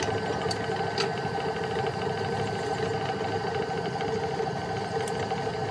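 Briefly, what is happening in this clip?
Metal lathe running with its chuck spinning.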